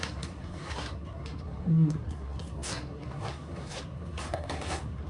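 Ridged potato crisps being chewed close to the microphone: scattered, uneven crunches, with a brief low vocal hum about one and a half seconds in.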